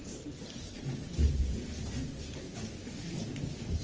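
Shuffling, rustling and low bumps of a group of people moving about and gathering together, with faint murmured voices; a short high rustle just after the start and a dull thump about one and a half seconds in.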